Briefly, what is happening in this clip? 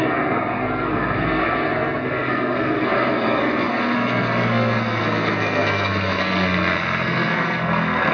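Avro Lancaster B1's four Merlin piston engines roaring as the bomber flies past low overhead.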